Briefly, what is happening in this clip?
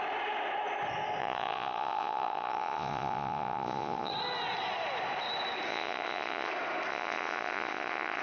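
Futsal game sounds in a large sports hall: players' indistinct shouts and calls, with the ball being struck and bouncing on the court, all echoing in the hall.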